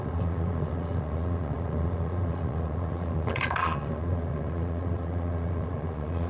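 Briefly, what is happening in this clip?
Scattered clicks and metallic clinks of hands working wiring-harness connectors and tools on an engine.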